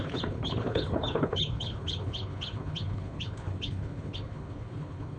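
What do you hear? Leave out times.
A newly hatching chicken chick peeping.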